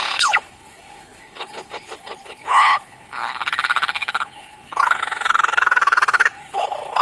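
Lyrebird singing a medley of mimicked sounds. It opens with quick falling whistles, then runs of rapid clicks and rattles, a short rising-and-falling call about two and a half seconds in, and longer buzzing rattles in the second half.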